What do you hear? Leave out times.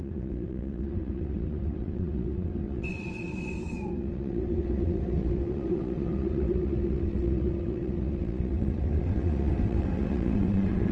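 A VL10 electric locomotive coupled to a twin-section 2M62 diesel locomotive approaches and passes, its rumble of wheels and machinery steadily growing louder.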